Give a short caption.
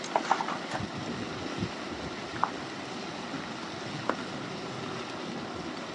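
Water spraying from a highbanker's spray bars and washing over gravel on its classifier screen: a steady rushing.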